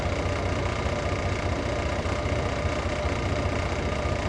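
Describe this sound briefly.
Detroit Diesel Series 60 straight-six diesel of a 2001 MCI D4000 coach running at a steady, unchanging speed, heard from inside the bus.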